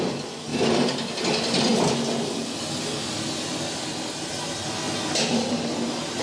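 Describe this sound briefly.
Loud, uneven hissing that swells and fades, with a few short knocks.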